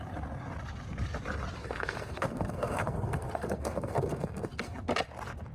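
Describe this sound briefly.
Skateboard wheels rolling on concrete, the board clacking up onto a concrete ledge and grinding along it in a backside boardslide.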